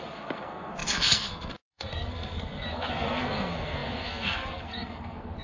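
RC speedboat running across the water with a brief hiss of spray, cut off abruptly about one and a half seconds in. Then a steady low rumble with faint short high beeps repeating about every two-thirds of a second.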